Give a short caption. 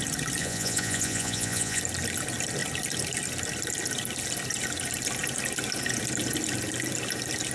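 Aquarium water bubbling and trickling steadily from the air stone and filter, a constant fizz of fine bubble pops over a faint steady low hum.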